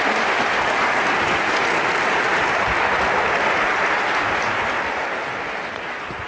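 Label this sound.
applause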